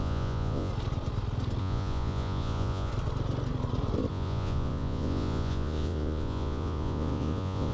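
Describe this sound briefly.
Dirt bike engine running steadily while the bike is ridden along a rough dirt trail, heard from a camera on the bike. Knocks and rattles from the trail break in now and then.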